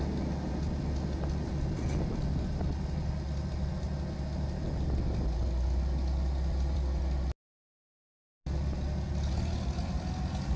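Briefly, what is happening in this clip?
Trackmobile 5TM rail car mover's Hercules G-3000 engine running steadily.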